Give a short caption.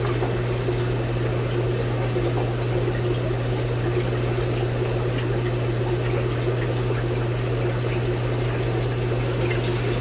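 Aquarium equipment running: a steady low hum with water trickling and splashing into the tank, and a few faint clicks.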